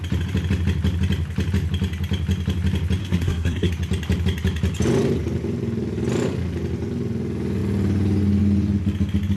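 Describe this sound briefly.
A Suzuki motorcycle engine running steadily through an aftermarket exhaust, freshly brought back to life after a rebuild.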